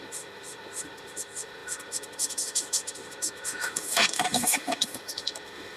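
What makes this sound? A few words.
marker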